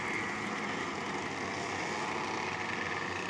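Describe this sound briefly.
Several racing kart engines revving and easing off as the karts lap the circuit, their pitch rising and falling over and over.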